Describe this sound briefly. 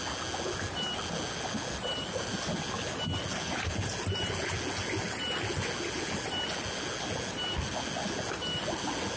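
Small shallow forest stream trickling over stones, fairly faint and steady.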